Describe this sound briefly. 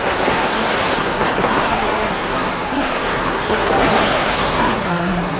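Wind buffeting the microphone over rushing boat-wake water.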